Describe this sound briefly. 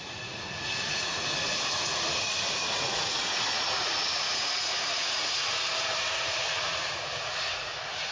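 Airbus A330 twin-engine jet airliner taking off, its engines at takeoff power.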